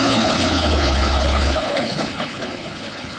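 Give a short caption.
Heavy diesel engines revving hard under load during the recovery of a fully loaded Mitsubishi Fuso dump truck stuck in a roadside ditch.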